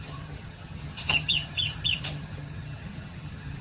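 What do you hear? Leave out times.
Ducklings peeping in short, high, falling chirps.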